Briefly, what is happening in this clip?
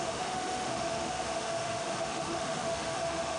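Pickup truck engine idling steadily under the open hood, warm and in park, with a steady high whine above the running noise.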